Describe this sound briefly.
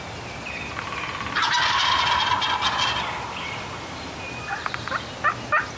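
Wild turkey gobblers gobbling.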